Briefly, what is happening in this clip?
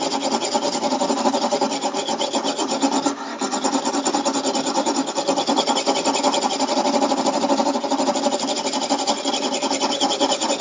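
Oil whetstone on a Toohr guided knife sharpener stroked rapidly back and forth along a kitchen knife's edge, making a steady abrasive scraping. A few short separate rubs come first.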